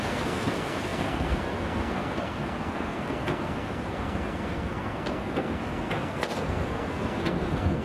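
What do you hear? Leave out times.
Storm surf surging and breaking against a concrete sea wall: a steady, dense roar of rough sea mixed with wind buffeting the microphone, with a few brief sharp ticks.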